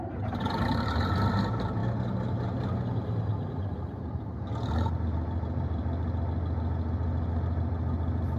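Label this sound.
combine harvester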